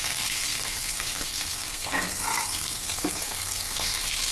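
Potato chunks sizzling steadily as they fry in hot mustard oil and ghee with whole spices in a non-stick kadai. A few times a spatula scrapes and stirs them against the pan.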